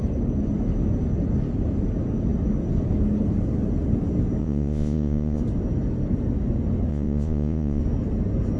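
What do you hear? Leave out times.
Steady rumble of a train running along the track, heard inside the driver's cab, with a faint high whine that slowly falls in pitch.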